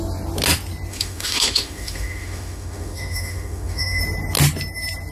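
Spring-loaded desoldering pump (solder sucker) firing, sucking molten solder from the joints of a PS4 controller's analog-stick sensor: two sharp snaps about four seconds apart, with a few softer clicks between them.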